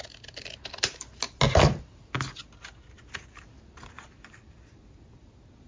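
Scissors cutting a small photo print: a few short, sharp snips, the loudest about two seconds in, followed by faint ticks of card and paper being handled.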